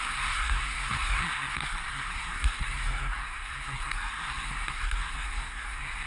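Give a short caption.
Skis sliding and carving on packed, groomed snow: a steady hiss with scattered sharp clicks, over a low wind rumble on the microphone.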